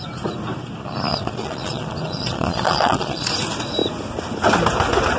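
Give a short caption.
Domestic pigeons cooing.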